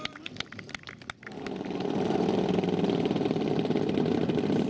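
DA 120cc twin-cylinder petrol engine of a large Hangar 9 Extra 300 model plane, running steadily at idle on the ground. It comes in loud about one and a half seconds in, after a few light clicks.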